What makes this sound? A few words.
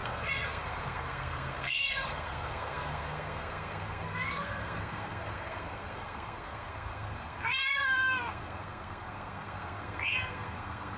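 cat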